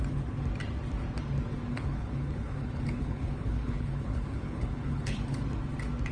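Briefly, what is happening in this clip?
Screwdriver clicking against the terminal screws of a double-pole circuit breaker as a wire is fastened: a few sharp, scattered ticks. Under them runs a steady low hum.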